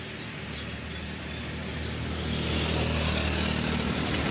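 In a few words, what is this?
passing vehicles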